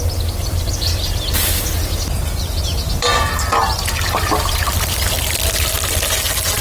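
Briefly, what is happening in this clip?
Small birds chirping on and off.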